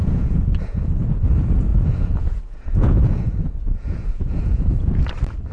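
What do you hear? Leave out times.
Gusting wind buffeting the camera microphone: a low rumbling noise that swells and dips throughout.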